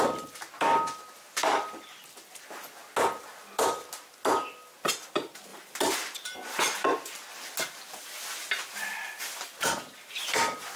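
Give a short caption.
Steel cleaver chopping a whole duck into pieces through bone on a thick wooden chopping block.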